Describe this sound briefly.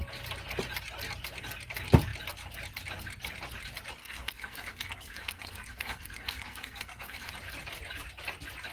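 Several mechanical pendulum wall clocks ticking together in a fast, dense patter, with a few sharper clicks.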